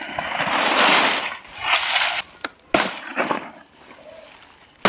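Dry coconut palm fronds rustling and crackling as a frond stalk is pulled and dragged out of a heap, with a few sharp snaps about three seconds in and a loud crack near the end.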